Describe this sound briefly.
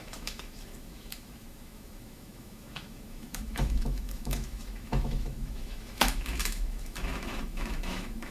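Handlebar tape being wrapped tightly around a road bike's drop bar: irregular rustling and crackling of the tape and its peeled paper backing strip, with scattered clicks and a few low handling thumps.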